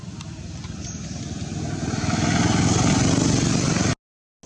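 A motor vehicle, heard as a wide engine-and-road noise, grows steadily louder as it approaches, then cuts off abruptly about four seconds in.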